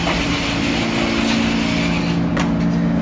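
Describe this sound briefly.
New York City Subway A train pulling into the station and slowing to a stop.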